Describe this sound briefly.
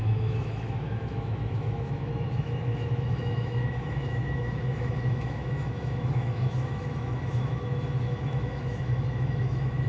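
Dubai Metro train running on its elevated track, a steady low rumble heard inside the carriage.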